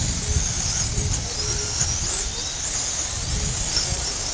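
Electric radio-controlled dirt oval late model cars racing, their motors whining high over a steady hiss, with a low rumble underneath.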